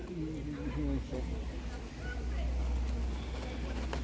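A steady low rumble that swells in the second half, with brief murmured voice sounds in the first second.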